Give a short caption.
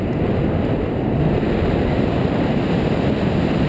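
Steady, loud wind buffeting the microphone of a hang glider's wing-mounted camera in flight, a low rushing noise that eases briefly a couple of times.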